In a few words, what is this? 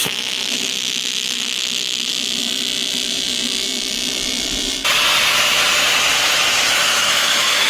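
welder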